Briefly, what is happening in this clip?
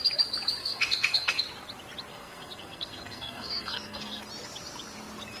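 Water trickling and splashing down a tiered stone fountain, with small birds chirping in short, high, rapid trills several times.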